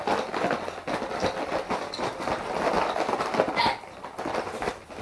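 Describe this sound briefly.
Dense rustling and crackling handling noise, with many small scratches and clicks, as puppets and a cardboard tissue box are shuffled about on a bedspread.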